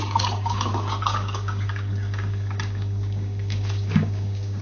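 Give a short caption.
Carbonated drink poured over ice into tall glasses, fizzing and crackling as it foams.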